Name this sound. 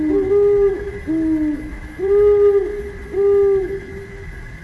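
hooting calls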